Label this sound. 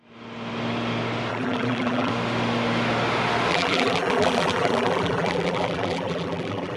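machinery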